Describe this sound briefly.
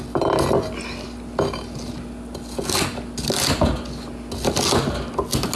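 Kitchen knife chopping a green vegetable on a wooden cutting board.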